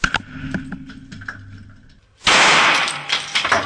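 A single shot from a 3D-printed Liberator plastic pistol about two and a half seconds in: a very loud bang that dies away over more than a second. It is preceded by two sharp clicks and a faint hum.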